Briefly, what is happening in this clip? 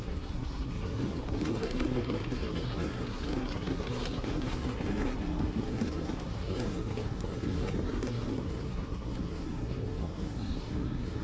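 Steady wind rumble on the action camera's microphone, with road and tyre noise from a bicycle being ridden.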